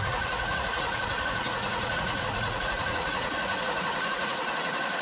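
Starter cranking the 1974 Ford F-350's 390 V8, the engine turning over steadily without catching. A steady whine runs through the cranking, which the owner puts down to the starter overheating.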